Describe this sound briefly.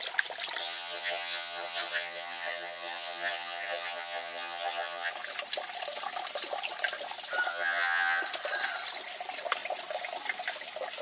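Water trickling and running steadily.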